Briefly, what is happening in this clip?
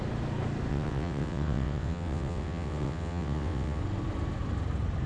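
Steady street traffic: engines of passing vehicles running with a continuous low rumble, swelling now and then as one goes by.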